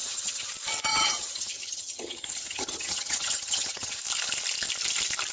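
Chopped garlic with cumin and mustard seeds sizzling and crackling in hot oil in an aluminium pot, a tadka (tempering) on the stove, while a metal spoon stirs. A short ringing metal clink comes about a second in.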